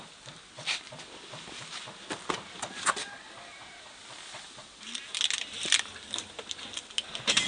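Clunks and knocks of a wood-fired oven's door being lifted off, then a metal baking pan of bread knocking and scraping as it is slid out over the oven's metal floor, loudest near the end.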